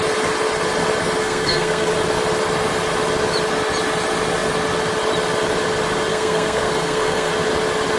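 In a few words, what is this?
background noise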